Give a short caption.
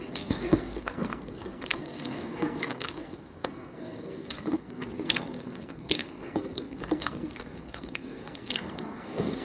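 Close-miked eating by hand: chewing and wet mouth sounds with irregular sharp clicks, as rice mixed with a green mash is worked with the fingers and eaten.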